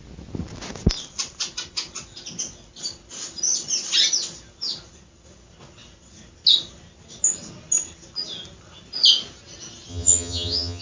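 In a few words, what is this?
songbird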